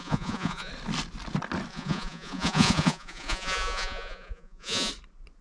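Rummaging: rustling, crinkling and light knocks as a plastic tackle box full of lures is dug out and handled.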